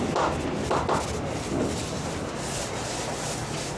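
Small paint rollers rubbing as they roll coating across a wooden boat hull. Four sharp knocks in the first second or so are louder than the rolling.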